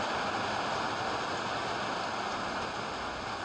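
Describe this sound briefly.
Rain pouring down steadily in a thunderstorm.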